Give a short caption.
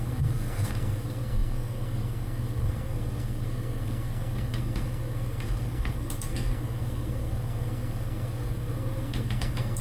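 Steady low hum of room tone with a few faint, scattered clicks from computer use.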